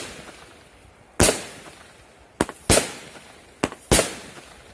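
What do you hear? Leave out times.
A 136-shot consumer fireworks cake firing its shots one after another.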